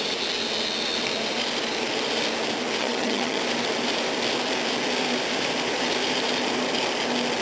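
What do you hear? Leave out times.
Battery-powered Tomy Plarail toy trains running on blue plastic track: a steady mechanical whirr from their small electric motors and gears.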